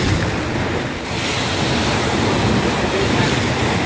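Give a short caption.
Sea surf breaking and washing ashore, a steady rush with no let-up, with the water come right up close on the shore. Wind blows on the microphone.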